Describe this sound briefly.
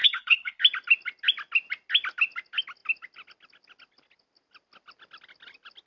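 Caged decoy bulbul singing: long runs of rapid, bubbly chirping notes in two bouts, with a short lull between them.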